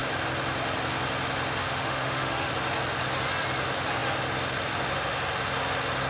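Ford super stock pulling tractor's engine idling steadily while it is hitched to the pulling sled.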